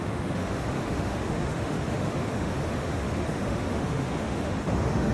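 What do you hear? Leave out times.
Steady rushing of a waterfall.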